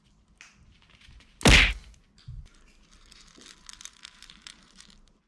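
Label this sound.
kibble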